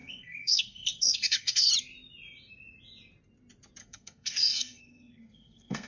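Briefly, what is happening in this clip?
Male Oriental magpie-robin singing.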